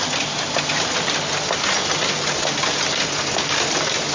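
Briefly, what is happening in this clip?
Brehmer 381/3 book thread-sewing machine running, sewing signatures fed over its saddle: a dense, rapid mechanical clatter over a steady motor hum.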